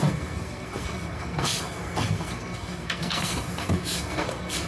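Vinegar being poured from a plastic bottle into a pot of sliced vegetables and milkfish, heard as several short, faint splashing and bottle-handling noises over a steady low hum.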